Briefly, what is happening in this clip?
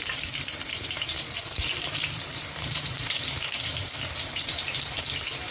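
Sliced red onions frying in hot oil in an aluminium wok: a steady crackling sizzle.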